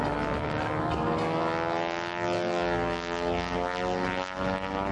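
An aircraft flying low past the crowd, its engine sound sweeping and phasing as it passes closest about three and a half seconds in.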